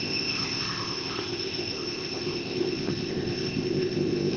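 Steady, high-pitched forest insect chorus, a continuous buzzing drone that does not change, over a low, even background hum, with a few faint short chirps.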